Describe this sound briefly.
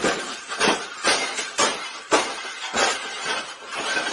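Wire bird cage being stomped flat underfoot.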